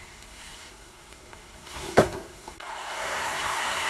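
A single sharp click just past two seconds in, then a steady rushing hiss of blown air that starts about three seconds in and keeps going.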